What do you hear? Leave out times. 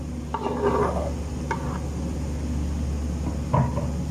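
A metal spoon tossing a chopped salad with boiled eggs in a bowl.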